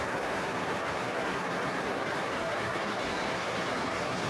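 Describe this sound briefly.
Steady rushing of ocean surf and shallow water washing over sand, mixed with wind.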